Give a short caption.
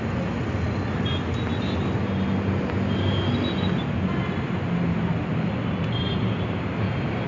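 Steady city road traffic noise.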